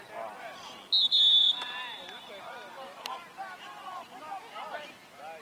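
Referee's whistle blowing one short, high-pitched blast about half a second in, broken by a brief gap, signalling the play dead. Faint voices of onlookers talk underneath.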